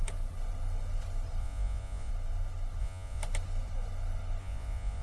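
Steady low hum from the recording setup, with a few faint clicks scattered through it.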